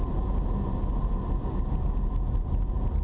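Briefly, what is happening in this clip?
Engine and road noise heard from inside a moving car: a steady low rumble with a faint hum.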